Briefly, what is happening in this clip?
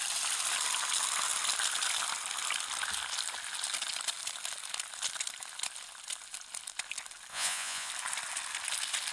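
Eggs frying in hot oil in a frying pan with pieces of meat: a dense crackling sizzle that is loudest as the eggs hit the oil.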